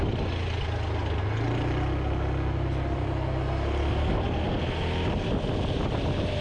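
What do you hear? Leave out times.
A motor vehicle's engine running steadily, its pitch shifting a few times.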